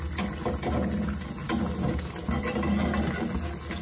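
Besan-coated bread pakora deep-frying in oil in a steel kadhai, with a faint sizzle. Scattered clicks come from a metal slotted spoon knocking against the pan as the pakora is turned.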